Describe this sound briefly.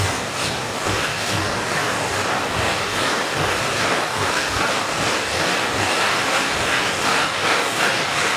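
Stationary C56 steam locomotive working on steam.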